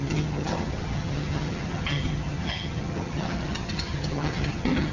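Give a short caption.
Dishes and cutlery clinking now and then over a steady low hum.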